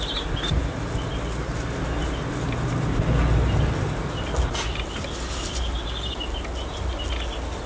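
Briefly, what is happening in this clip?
Outdoor ambience: a steady low rumble with birds chirping faintly now and then, and a few light clicks.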